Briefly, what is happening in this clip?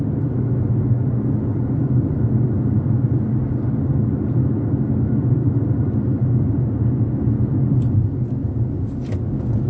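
Steady low rumble of a car driving along a city street, its engine and tyre noise heard from inside the cabin.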